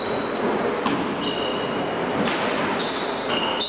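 Basketball game in a large gym: the ball bouncing on the court with sharp, echoing knocks, and short high squeals coming and going over a steady hall noise.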